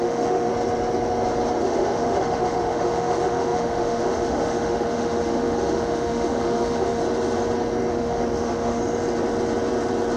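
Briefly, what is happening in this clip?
Drill press running at a steady speed, its number 7 tap drill bit boring into steel plate, with an even motor hum.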